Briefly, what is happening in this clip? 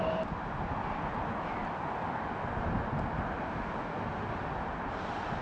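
Embraer E175 jet airliner's twin turbofan engines during takeoff: a continuous jet rush.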